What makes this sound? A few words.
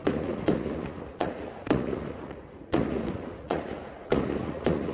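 firework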